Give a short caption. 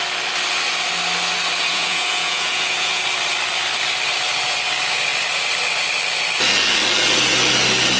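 Handheld machine polisher running steadily on car paint with a whine, buffing it with a foam pad during a paint enhancement.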